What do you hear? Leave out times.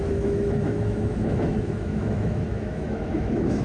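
Mitsubishi GTO-VVVF inverter of a Keikyu 600 series train heard from inside the car: a steady low whine.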